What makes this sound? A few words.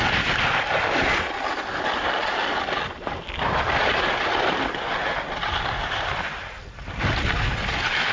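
skis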